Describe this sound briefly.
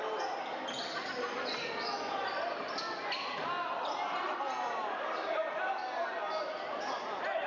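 Gym ambience at a basketball game: many spectators' voices talking and calling out at once in a large hall, with a basketball bouncing on the hardwood floor.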